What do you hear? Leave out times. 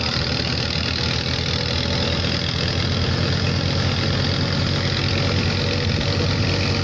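Tractor-driven threshing machine running steadily in a continuous, even engine drone.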